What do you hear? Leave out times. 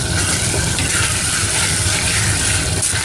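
Wooden spatula stirring and scraping thick masala gravy in a kadai over a gas flame, the gravy sizzling steadily as it cooks.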